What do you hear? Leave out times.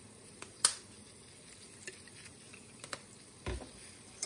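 Chopsticks stirring bean sprouts with seasonings in a glass bowl.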